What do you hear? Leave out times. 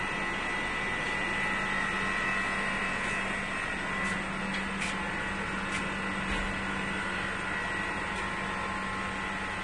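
Steady machine hum with a constant higher whine over it, unbroken throughout, with a few faint clicks.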